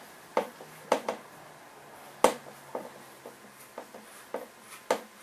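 Hand screwdriver turning a screw out of a Stihl backpack blower's strap mount on its plastic frame: irregular sharp clicks and light knocks, a little under one a second, the loudest a little before halfway.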